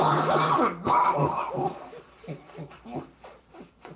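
A man coughing hard: two loud coughing bouts in the first two seconds, then smaller coughs that fade away.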